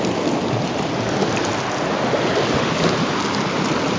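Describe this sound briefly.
Creek running steadily.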